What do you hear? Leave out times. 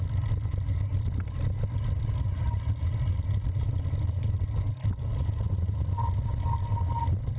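Steady low rumble of wind and trail vibration on a handlebar-mounted action camera as a cyclocross bike is ridden over a dirt forest singletrail, with scattered rattles and clicks.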